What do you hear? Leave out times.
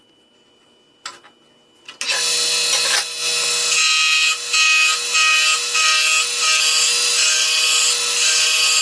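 A turning gouge cutting into a wood blank spinning on a Central Machinery mini lathe, with a loud steady hiss of shaving over the hum of the machine, as the square blank is roughed down to a cylinder.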